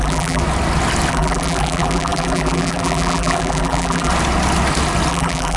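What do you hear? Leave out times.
Low, steady drone of ship engines from a large container ship under way, with water washing along its hull.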